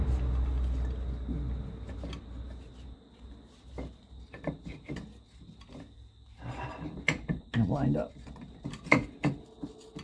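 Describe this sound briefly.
Scattered metallic clicks, knocks and scrapes as a CV axle is pushed and twisted by hand to seat it in the housing.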